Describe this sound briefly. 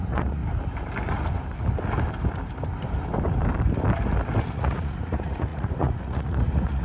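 Hyundai crawler excavator running with a heavy diesel rumble as it digs and loads, with scattered knocks and clatter of gravel and the steel bucket.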